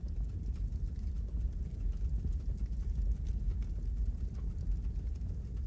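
Wood logs burning in a fireplace: a deep, steady rumble under scattered sharp crackles and pops.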